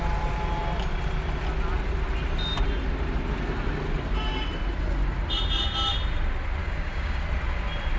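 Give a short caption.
City traffic heard from inside a moving taxi: a steady low engine and road rumble, with short horn toots from surrounding vehicles.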